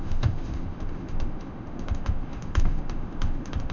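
A run of light, irregular clicks and taps, several a second.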